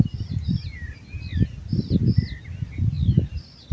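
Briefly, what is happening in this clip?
Wind noise rumbling on the microphone under a dense, continuous chatter of small birds' chirps and calls.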